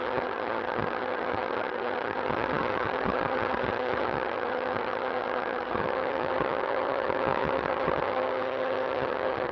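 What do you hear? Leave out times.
FPV quadcopter's electric motors and propellers whining steadily, as heard through the drone's onboard camera, with frequent low buffeting crackles on the microphone.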